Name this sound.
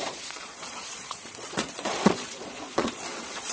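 cement bags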